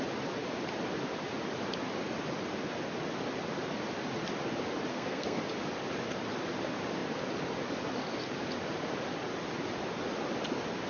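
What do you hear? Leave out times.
A steady rushing outdoor background noise runs throughout, with a few faint small clicks.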